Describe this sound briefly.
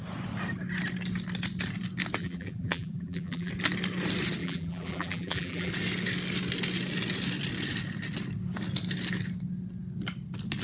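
Scattered small clicks and clinks of wooden toy trains and track pieces being handled.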